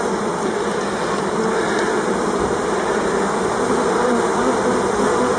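Honeybees buzzing in a steady hum as they fly back to a Warré hive and crowd onto its landing board, several wingbeat tones overlapping.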